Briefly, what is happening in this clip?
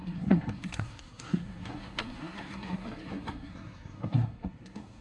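Golf cart rolling over concrete, with a rumble and a quick, irregular string of clicks and knocks as the cart and its mounted camera jolt and rattle.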